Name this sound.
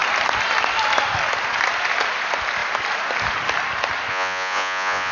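applause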